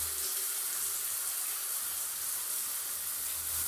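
Shower running: a steady hiss of falling water, louder near the end.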